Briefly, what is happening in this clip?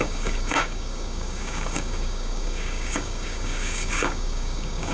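Hands handling a metal Blu-ray steelbook and its cardboard slipcase and booklet: scattered light taps, slides and rustles.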